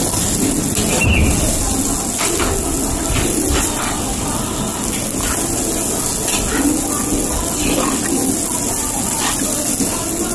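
Rice noodles, mustard greens and bean sprouts sizzling in a large wok as they are stir-fried, with scattered scrapes and clicks of a metal spatula against the pan.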